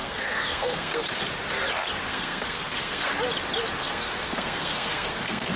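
A bird cooing in short pairs of low notes, twice, with a few light knocks.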